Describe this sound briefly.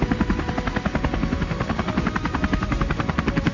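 Helicopter in flight: a steady, rapid, rhythmic beat of the rotor blades.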